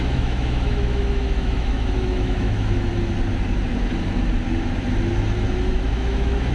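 Engine and road noise heard from inside a moving campervan bus: a steady low rumble, with a faint whine that drops in pitch and then climbs again as the engine speed changes.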